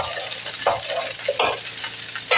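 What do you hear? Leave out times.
Frozen peas, carrots and edamame sizzling steadily in a nonstick skillet as they cook down.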